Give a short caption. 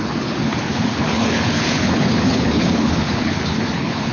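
A vehicle engine running nearby.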